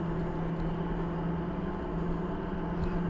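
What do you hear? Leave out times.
A car driving on a town street, heard from inside the cabin: steady engine and road noise.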